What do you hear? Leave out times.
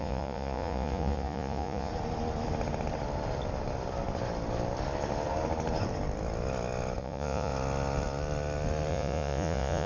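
80cc two-stroke motorized bicycle engine running under way, its revs rising and falling.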